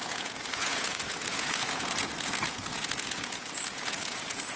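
Small campfire catching: pine needles and tinder under a split log crackling with quick ticks and pops, one sharp pop about one and a half seconds in.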